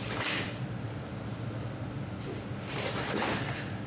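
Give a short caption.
Three short, sharp swishing snaps of a karate gi's cotton sleeves and jacket as kata techniques are thrown.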